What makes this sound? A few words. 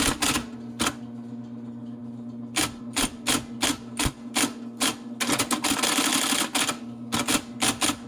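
typewriter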